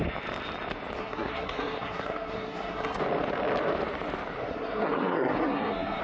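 Jet airliner engine noise, a rough rushing sound that starts abruptly and swells louder about halfway through before easing slightly.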